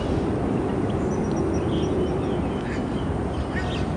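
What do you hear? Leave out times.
Steady low rumble of distant traffic, with a few short, faint high chirps of small birds over it.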